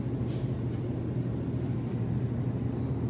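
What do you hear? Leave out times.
Steady low rumble of a car's engine and road noise heard inside the cabin.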